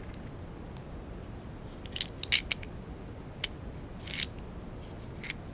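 Small plastic carbide-insert case being opened by hand: a series of sharp plastic clicks and snaps, the loudest a quick cluster about two and a half seconds in, with a few more scattered after. The snap-shut lid takes a little force to open.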